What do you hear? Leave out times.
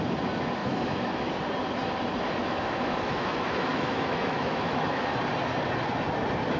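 Freight cars of a mixed manifest train, covered hoppers and tank cars, rolling past: a steady noise of steel wheels running on rail.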